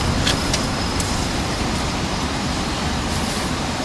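Car on the move: a steady low rumble of engine and road noise, with a few faint clicks in the first second or so.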